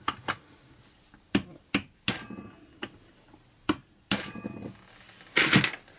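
Light, uneven hammer taps on a steel socket set on a seized chainsaw muffler screw, about eight metallic clinks, some with a brief ring. The tapping is meant to break loose the heated, thread-locked screw. Near the end there is a louder scraping sound.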